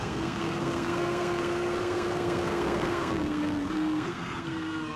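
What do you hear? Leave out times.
Superbike's inline-four engine at racing revs, its pitch climbing under acceleration and falling on braking, with brief dips at gear changes. Steady wind rush underneath.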